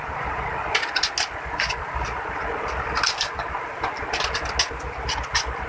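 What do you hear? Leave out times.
Small scissors snipping through a sheet of paper in short, irregular clicks.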